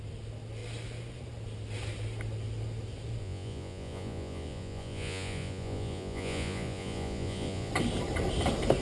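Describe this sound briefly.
Puffing Billy narrow-gauge steam train (2-6-2T locomotive 6A and its carriages and wagons) approaching a camera set between the rails.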